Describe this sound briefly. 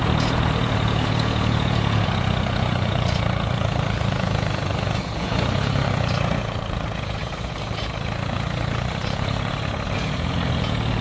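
A toy model tractor and its motor-driven rotary tiller running steadily, engine-like, as they work through sand.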